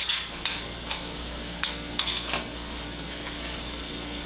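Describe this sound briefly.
Metal utensil scraping and clinking against a stainless-steel skillet as a thick food mixture is stirred, in about a dozen short, irregular strokes over a steady hiss.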